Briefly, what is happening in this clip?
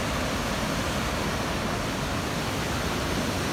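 Wide waterfall cascading over stepped rock ledges into a churning pool: a steady, even rush of falling water.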